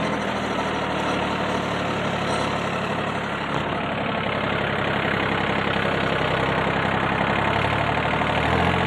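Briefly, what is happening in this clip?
John Deere 3036EN 36 hp mini tractor's diesel engine running steadily.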